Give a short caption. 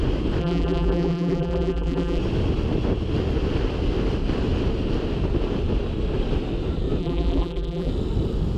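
Steady wind rush on the camera microphone of a 2016 Zero FXS electric motorcycle riding at road speed, heavy and low in pitch. The electric drivetrain adds no engine sound.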